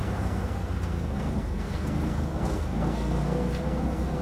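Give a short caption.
ATV engine running steadily under way, its pitch rising and falling a little with the throttle.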